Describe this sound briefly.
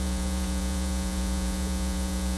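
Steady electrical mains hum: a low, unchanging buzz with a ladder of higher overtones.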